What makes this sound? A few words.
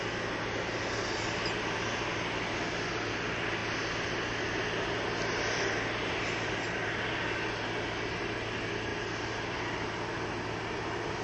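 jet engine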